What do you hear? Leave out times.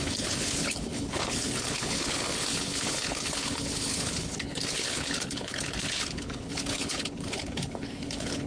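Paper takeout bag rustling and crinkling in irregular crackles as a hand digs around inside it.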